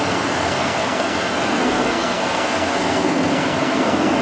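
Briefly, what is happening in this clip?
Nine-head stone polishing machine running: spindle motors whining steadily and abrasive pads grinding wet over a stone slab.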